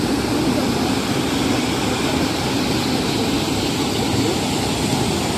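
Water pouring over a small stepped concrete weir: a steady, even rush of falling water.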